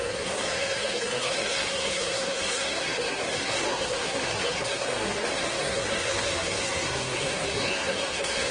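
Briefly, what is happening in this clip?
Freight train's hopper and gondola cars rolling steadily past: a continuous rumble and clatter of steel wheels on rail, with a steady high tone held throughout.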